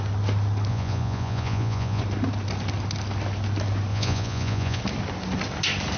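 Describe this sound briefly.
Hoofbeats of a horse running on loose arena dirt.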